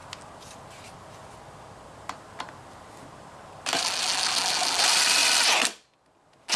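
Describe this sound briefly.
Small clicks of a nut driver working the leaf blower's carburetor mounting bolts.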